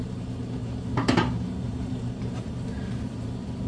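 A single sharp clink of a lid or steel ladle against a stainless steel saucepan of boiling soup, over a steady low hum.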